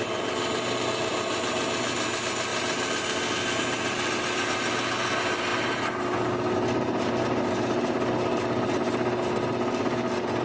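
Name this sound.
band saw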